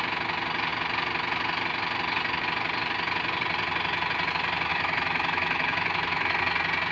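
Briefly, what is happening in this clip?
Mahindra Arjun Novo 605 DI-i tractor's four-cylinder diesel engine idling steadily.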